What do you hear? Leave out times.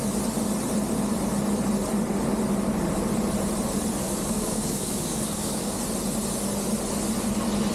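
Heavy diesel engines running steadily while a loader bucket tips grain into a bulk tipper trailer.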